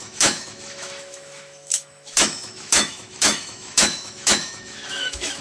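Revolver shots at steel targets, about half a second apart: three shots, a pause of about two seconds, then five more, each followed by the ring of struck steel. Light clattering follows near the end.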